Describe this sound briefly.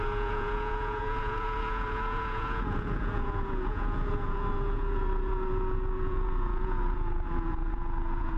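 BMW S1000RR's inline-four engine running hard at high revs, its pitch drifting slowly up and down with a few sudden small jumps.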